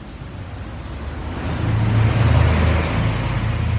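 A motor vehicle passing by: its engine rumble and road noise swell to a peak about two and a half seconds in, then fade away.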